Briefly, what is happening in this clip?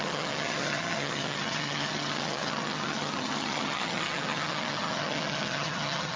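A pack of hobby stock race cars running laps, their engines a loud continuous drone that swells and shifts in pitch as the field goes past.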